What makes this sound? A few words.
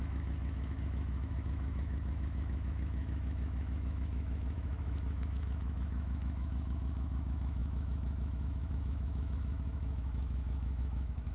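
motorcycle engine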